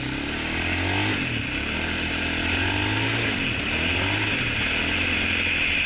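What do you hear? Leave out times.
Polaris Outlaw 525 ATV's KTM-built single-cylinder four-stroke engine running as the quad is ridden over snow, its note rising and falling with the throttle.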